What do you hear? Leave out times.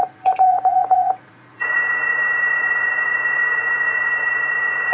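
Morse code keyed on an Icom IC-746 transceiver in CW mode: the sidetone's short and long beeps at one steady pitch, in six runs. Between runs the radio switches back to receive, and its hiss returns with a steady high whistle; no station answers.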